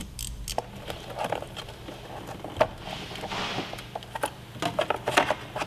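Hands working on engine-bay parts: scattered light clicks and knocks as plastic covers and hoses are handled, with a brief rubbing sound about three and a half seconds in.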